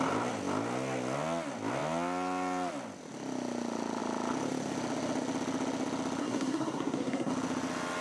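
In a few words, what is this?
model airplane engine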